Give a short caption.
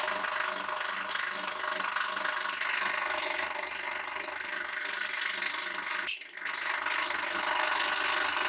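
Hydraulic press pump motor running steadily while the ram comes down and crushes a short steel pipe.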